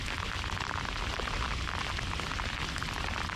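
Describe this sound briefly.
Rain falling, an even patter of drops with many irregular sharp ticks.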